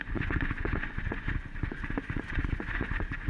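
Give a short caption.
Ride noise from a dog-pulled rig rolling fast over a rough dirt forest trail: steady rumble with dense, irregular rattles and knocks as the wheels hit bumps.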